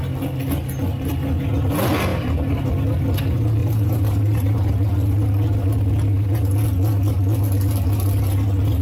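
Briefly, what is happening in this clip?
Dragster engine idling steadily, heard from on board the car, with three short throttle blips.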